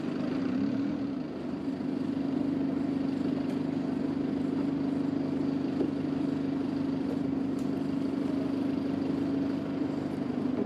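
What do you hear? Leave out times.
London Overground electric multiple unit pulling slowly away from the platform, giving a steady electrical hum from its traction and auxiliary equipment.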